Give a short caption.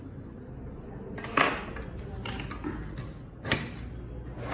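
Plug-in components and jumper leads being pushed into the sockets of a circuit-trainer board.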